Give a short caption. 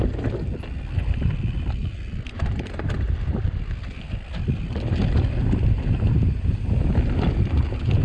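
Mountain bike riding over rough ground: wind buffeting the microphone in a low rumble that rises and falls, with many quick knocks and rattles from the bike.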